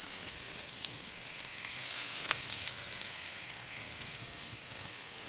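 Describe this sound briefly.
A steady, high-pitched drone of insects in the surrounding woodland, unbroken throughout, with scattered faint clicks and rustles.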